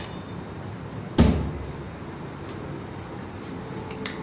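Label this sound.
knock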